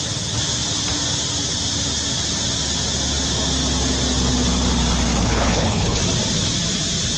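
Steady outdoor noise with a low engine hum, like a motor vehicle, that swells about four and a half to five and a half seconds in and then eases off.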